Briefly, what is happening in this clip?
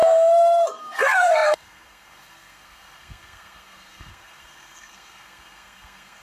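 A dog howling in a run of long, wavering howls that slide up and down in pitch, the last few louder and more ragged.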